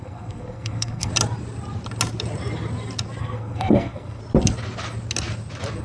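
Light metallic clicks and taps of hand tools and parts on a Bosch alternator's metal casing, with two louder knocks about three and a half seconds in, half a second apart.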